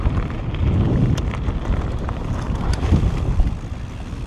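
Propain Tyee enduro mountain bike ridden along a trail, heard from an on-board GoPro: wind buffeting the microphone and tyres rumbling over the ground, with many sharp clicks and rattles. The noise eases off about four seconds in.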